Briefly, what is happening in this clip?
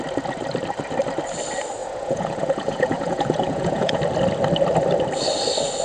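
Scuba diver breathing through a regulator underwater.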